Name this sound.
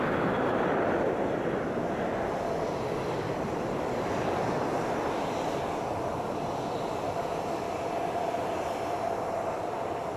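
jet engine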